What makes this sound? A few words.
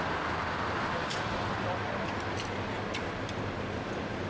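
police vans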